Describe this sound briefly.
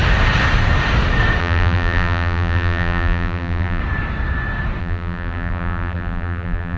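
Jet aircraft passing and fading away: a steady roaring rush that slowly grows quieter and duller, with a faint thin whine held above it.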